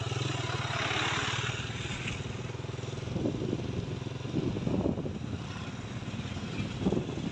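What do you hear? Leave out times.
A vehicle's engine running steadily with a low hum as it drives along a road. Several louder rushes of noise pass over it.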